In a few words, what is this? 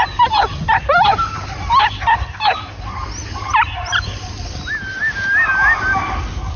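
dog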